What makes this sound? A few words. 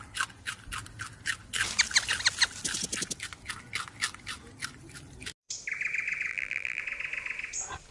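tiger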